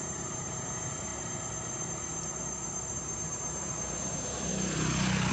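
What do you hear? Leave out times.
Road traffic.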